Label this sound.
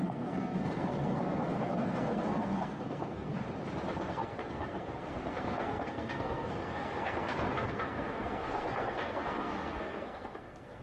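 steam train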